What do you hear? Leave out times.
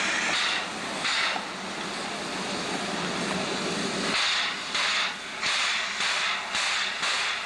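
Steam locomotive moving slowly through a rail yard.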